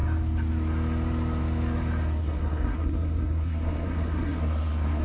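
Diesel engine of a paving-stone laying machine running steadily, heard from inside its cab.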